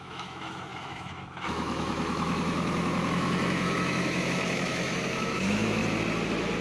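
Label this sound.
backhoe loader engine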